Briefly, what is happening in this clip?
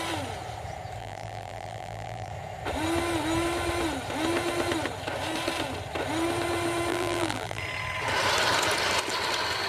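Heng Long 1:16 RC Tiger I tank driving over dirt and wooden slats, with its drive motors and gearboxes whirring steadily and its tracks rattling.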